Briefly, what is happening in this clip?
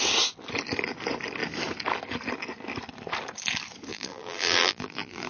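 Close-miked slurping and chewing of spicy stir-fried Buldak fire noodles.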